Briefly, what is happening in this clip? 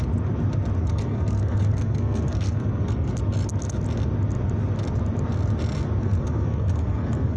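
Steady loud rumble and rushing air noise inside the Shanghai Maglev train's passenger cabin while it travels at high speed.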